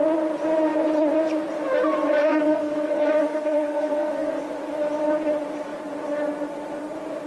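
A flying insect's wings buzzing in a steady, slightly wavering hum that fades a little toward the end.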